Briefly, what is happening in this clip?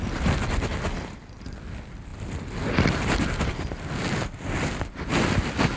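Wind buffeting the microphone in uneven gusts, a rough rumbling noise that swells and drops, with some rustling.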